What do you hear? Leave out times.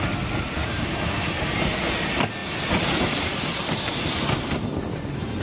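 Narrow-gauge steam train passing close at low speed.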